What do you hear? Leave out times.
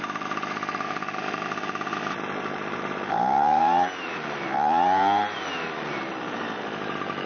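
Echo PB300E backpack leaf blower's two-stroke engine idling steadily on its freshly rebuilt carburetor.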